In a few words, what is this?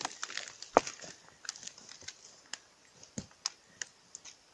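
footsteps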